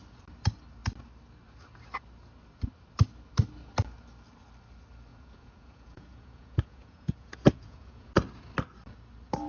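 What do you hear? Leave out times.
A large knife chopping and cutting up a raw whole duck, its blade striking a wooden cutting board in about a dozen sharp, irregular knocks.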